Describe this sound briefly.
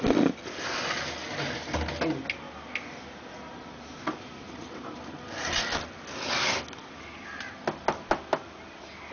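Handling noise of a phone camera being picked up and moved: scrapes, knocks and a run of quick sharp clicks.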